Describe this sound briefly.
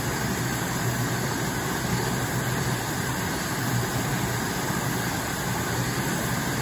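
Steady outdoor background noise: an even low rumble with hiss, like distant city traffic. No calls from the kingfisher stand out.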